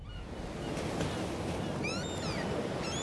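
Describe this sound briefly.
Ocean surf washing in a steady rush.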